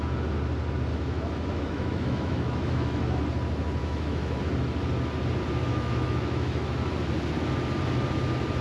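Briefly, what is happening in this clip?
The Biwako Kisen cruise boat Benten's engines run steadily at cruising speed, a low drone with a steady high whine over it. The boat's churning wake adds a continuous rush of water.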